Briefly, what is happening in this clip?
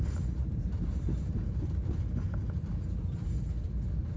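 Cabin noise inside an Embraer E195 airliner with its GE CF34 turbofans: a steady, loud rumble of engines and airflow.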